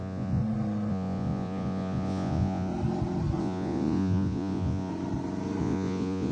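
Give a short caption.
Petrol engine of a modified Maruti Gypsy 4x4 running hard at fairly steady high revs under load on steep off-road ground.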